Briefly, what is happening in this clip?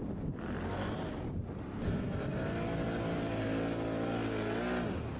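ATV engine running under way, its pitch rising and falling repeatedly as the throttle is opened and eased.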